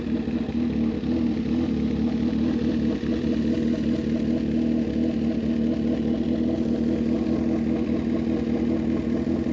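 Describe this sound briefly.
Honda CB1000R's inline-four engine idling steadily through an aftermarket carbon slip-on exhaust.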